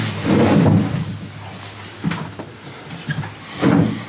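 Knocks and handling noise from people settling at a press-conference table and fiddling with microphones and items on it: a sharp knock at the start and another just before the end, with quieter bumps between.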